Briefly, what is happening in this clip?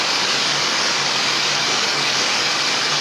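Heidelberg SM 74 offset printing press running at speed: a loud, even mechanical whir and hiss with a low hum and a thin high whine.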